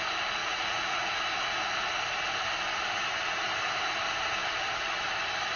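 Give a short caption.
1800-watt heat gun running on its full setting: a steady blowing rush with a thin high whine, as it heats a solder-seal heat shrink connector.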